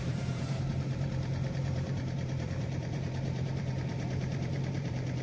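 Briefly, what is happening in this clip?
JCB 3DX backhoe loader's diesel engine running steadily under load while the backhoe bucket digs, with a few faint knocks.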